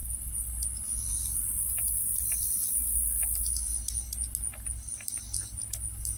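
Knitting needles clicking and tapping irregularly as stitches are worked, with one sharper click about two seconds in, over a steady low rumble.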